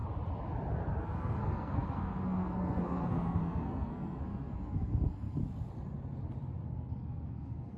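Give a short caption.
Steady road traffic on a wide city road: cars and a bus passing.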